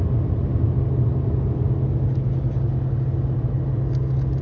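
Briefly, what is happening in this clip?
Steady low drone of a car heard inside its cabin.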